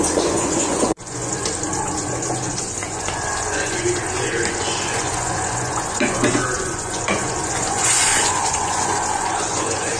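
Thick tamarind gravy with whole brinjals bubbling and sizzling steadily in a pot as it simmers, stirred with a wooden spatula. Two sharp light knocks come past the middle.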